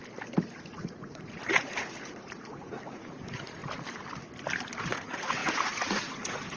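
Water sloshing and splashing against the side of a small fishing boat, swelling for a moment about four and a half seconds in, with a few short knocks along the way.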